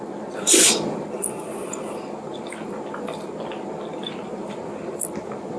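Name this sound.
sneeze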